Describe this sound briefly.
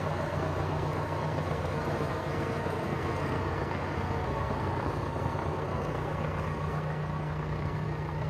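John Deere 6125R tractor's diesel engine idling steadily.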